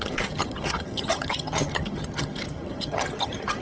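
Close-miked mouth sounds of a person chewing food: an irregular run of sharp, wet clicks and smacks, busiest near the start and again around the middle.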